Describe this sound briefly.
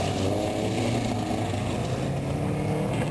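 A Subaru's engine revving up and down hard as the car spins circles on loose gravel, with the hiss of gravel and dust thrown by the spinning tyres.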